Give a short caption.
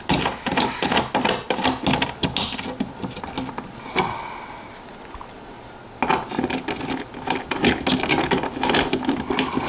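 Fingers hand-tightening threaded CPU cooler standoffs onto the backplate pins of a motherboard: irregular small clicks and scratches.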